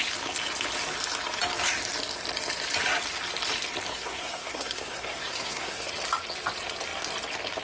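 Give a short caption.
Tofu, onion and peppers in chilli sauce sizzling as they stir-fry in a frying pan over a gas flame. A wooden spatula scrapes and clacks against the pan.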